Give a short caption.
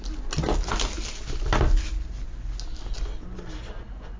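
Plastic shrink-wrap crinkling and tearing off a trading-card hobby box.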